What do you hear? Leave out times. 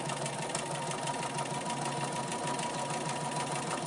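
Bernina 440 QE domestic sewing machine stitching fast and steadily during free-motion ruler quilting.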